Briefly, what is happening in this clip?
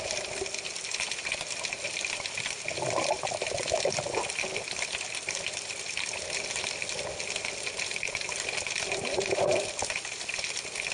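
Underwater sound heard through a camera's waterproof housing: a steady crackle of fine clicks.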